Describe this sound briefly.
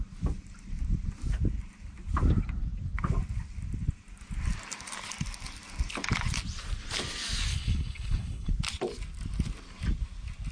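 Choppy water slapping against a small boat's hull in irregular low knocks.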